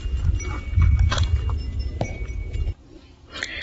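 Low rumbling noise on the phone's microphone as it is handled, with a few light clicks and faint thin high tones. It cuts off to dead silence about three seconds in.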